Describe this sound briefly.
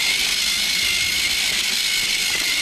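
Small electric motor of a battery-powered toy train whirring steadily as it runs along plastic track, heard from on board.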